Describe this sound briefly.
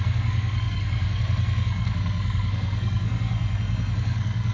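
2021 Triumph Bonneville T100's 900 cc liquid-cooled parallel twin with a 270-degree firing order, idling steadily.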